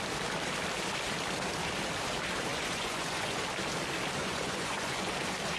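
Steady rain falling, an even hiss with scattered louder drops.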